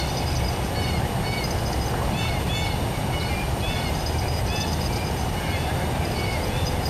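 Many small birds chirping, with short up-and-down calls at different pitches several times a second over a steady low rumble.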